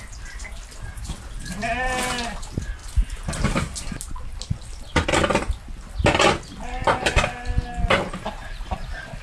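Sheep or goats bleating several times, each call about a second long, with rain dripping steadily underneath.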